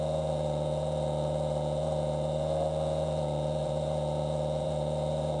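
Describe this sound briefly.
Toyota Yaris WRC rally car's 1.6-litre turbocharged four-cylinder engine idling steadily, heard at the exhaust outlet: an even note with no revving or anti-lag bangs.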